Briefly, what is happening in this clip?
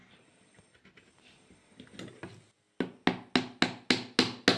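Wooden mallet knocking the wooden bars of a traditional Korean lattice window together at their joints during a dry fit.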